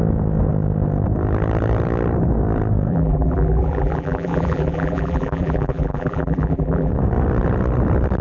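Motorcycle engine heard from onboard, accelerating and easing off repeatedly, its pitch rising and falling with throttle and gear changes, with wind noise over the microphone.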